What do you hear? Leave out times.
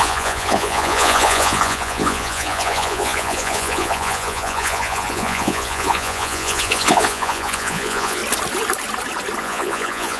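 Shallow stream trickling over rocks, steady throughout, with a few short knocks and splashes from wading and handling things in the water.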